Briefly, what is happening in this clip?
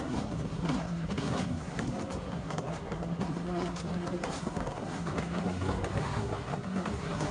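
Chevrolet Colorado pickup's engine running steadily at low speed while crawling off-road, with tyres crackling and crunching over ice, stones and shallow water.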